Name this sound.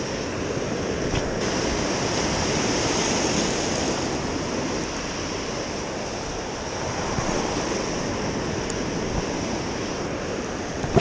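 sea waves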